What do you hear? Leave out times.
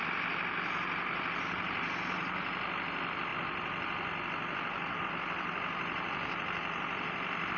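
JCB backhoe loader's diesel engine running steadily while the backhoe digs soil and lifts it into a tractor trolley.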